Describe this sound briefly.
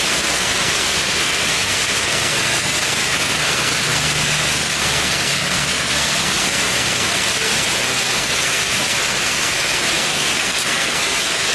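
Steady rain falling, an even hiss that does not let up, with a low rumble from a landing airliner's jet engines faint underneath.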